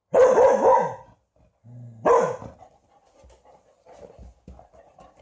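A dog barks loudly twice to be let out, the first bark drawn out, then pants quickly.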